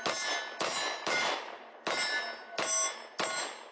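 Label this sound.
pistol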